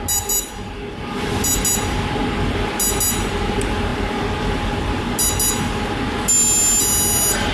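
Brushless ESC beeping during throttle calibration: four short double beeps spaced a second or more apart, then one longer tone lasting about a second near the end. These are the controller's confirmation beeps for the maximum and neutral throttle positions. A faint steady hum runs underneath.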